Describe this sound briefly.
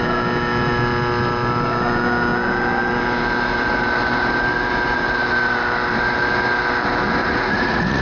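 Multiplex FunCub RC floatplane's electric motor and propeller whining in flight, heard through its onboard keychain camera, the pitch wavering slightly as the throttle and airspeed change.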